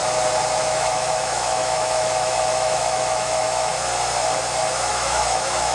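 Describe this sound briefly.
Film projector running.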